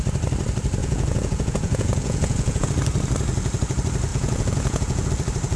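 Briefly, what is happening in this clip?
Single-cylinder trials motorcycle engines running at idle, a steady low rumble.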